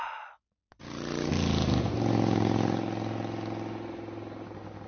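Motorcycle engine comes in a little over half a second in and runs steadily, then slowly fades away as it rides off.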